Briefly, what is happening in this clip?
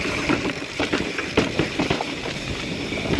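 Mountain bike riding over sandstone slickrock: tyres rolling and scrubbing on rock, with many quick rattles and knocks from the bike.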